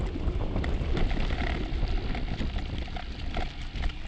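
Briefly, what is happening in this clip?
Mountain bikes riding over a rough dirt trail strewn with leaves and stones: a dense crackle of tyre and stone noise with small rattling clicks, over a steady low rumble of wind buffeting the microphone.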